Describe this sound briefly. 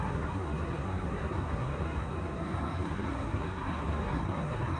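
Steady engine and airflow noise of an aircraft in flight, a loud, even rumble.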